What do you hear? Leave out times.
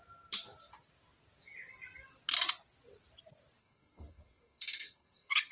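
Brown-chested jungle flycatcher calling: an irregular run of short, sharp chips and twitters.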